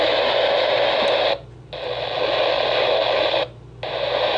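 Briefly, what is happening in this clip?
RadioShack weather radio's speaker hissing with static as it is stepped through channels.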